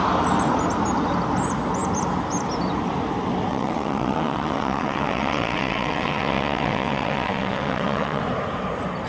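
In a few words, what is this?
engine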